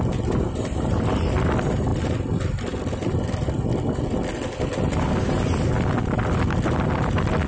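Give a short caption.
Wind rumbling on the microphone with a vehicle's engine and road noise underneath, as from a camera carried on a moving vehicle.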